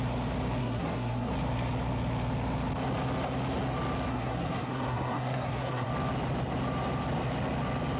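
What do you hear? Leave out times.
Large Caterpillar crawler bulldozer's diesel engine running loud and steady under load as its blade pushes a big heap of topsoil, roughly 60 tons.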